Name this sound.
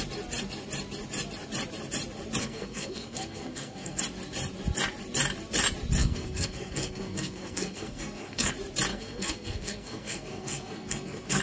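wood rasp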